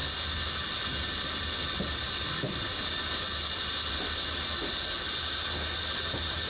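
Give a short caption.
Passenger train running on the rails.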